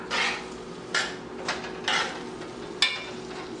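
Metal spoon stirring and scraping through a pan of ackee, tofu and vegetables in an aluminium pot, in about four strokes roughly a second apart, over a light sizzle from the pot.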